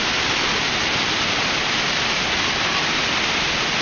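Steady rush of running water from a mountain river, an even hiss with no breaks.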